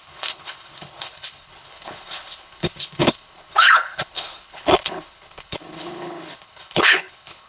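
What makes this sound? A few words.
puppy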